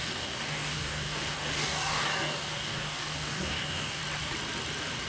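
A steady low hum under a constant hiss, with a faint brief swell about one and a half seconds in.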